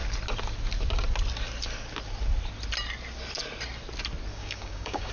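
Eating sounds: metal spoons clicking and scraping on plates along with chewing, a scattered run of sharp, irregular clicks.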